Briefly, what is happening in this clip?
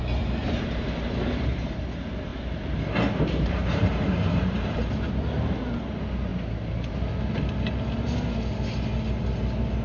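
Heavy machinery engines running under load, their pitch stepping up and down.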